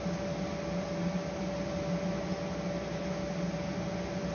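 Mechanical bull ride's electric machinery running: a steady whir with a constant whine held on one note, unchanging throughout.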